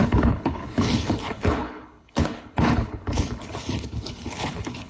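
Parts being rummaged through in a box: a clatter of irregular knocks and thunks, the sharpest about one and a half seconds in and two more near the three-second mark.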